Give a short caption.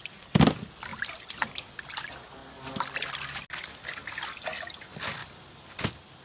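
Hands washing leafy greens in a stainless-steel bowl of water: irregular splashing and trickling as leaves are moved and lifted out.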